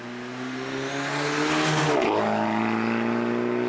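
Tuned Mk8 VW Golf GTI Clubsport's turbocharged four-cylinder accelerating hard toward the listener, its engine note climbing steadily. About halfway the pitch drops suddenly on an upshift of the dual-clutch gearbox, then climbs again in the next gear.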